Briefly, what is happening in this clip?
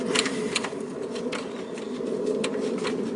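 Irregular light clicks and taps of bolts being handled and threaded by hand while a throttle body is fitted back onto an engine, over a steady low hum.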